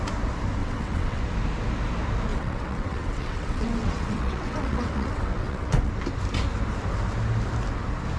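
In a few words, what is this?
vehicle engine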